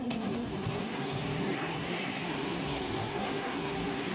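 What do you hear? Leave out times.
CTA Red Line subway train running through the tunnel: a steady rumble of wheels on rail.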